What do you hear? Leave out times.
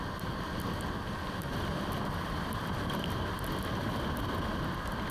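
Motorcycle riding in the rain: a steady rush of wind on the microphone and wet-road spray, with small ticks of raindrops hitting the microphone.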